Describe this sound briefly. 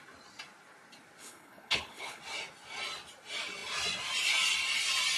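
Sliding metal loft ladder being pulled down by hand: a few knocks and clanks.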